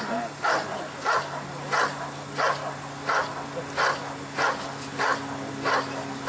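Dog barking in a steady, even rhythm, about three barks every two seconds. This is the hold-and-bark of Schutzhund protection work: the dog sits guarding the helper and barks at him without biting.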